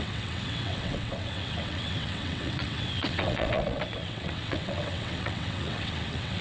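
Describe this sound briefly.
A few sharp clicks and knocks as a breeding harness is fitted on a ram held in a metal sheep chute.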